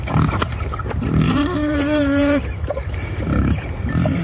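Pig vocalising: one drawn-out, pitched grunt lasting about a second near the middle, with a few softer short sounds around it.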